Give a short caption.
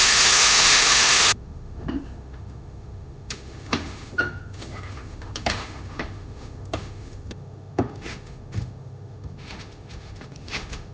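Julienned potatoes and green pepper strips sizzling in a frying pan as they are stir-fried with a spatula.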